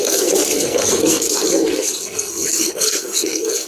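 Jaggery syrup boiling vigorously in a metal pot, a dense irregular bubbling and popping, with a spoon stirring through it; the syrup is being cooked down to its setting consistency.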